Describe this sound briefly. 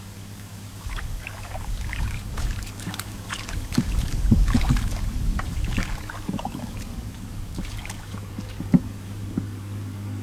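Hands splashing and sloshing through shallow muddy water, with short wet slaps and squelches as they grope in the mud.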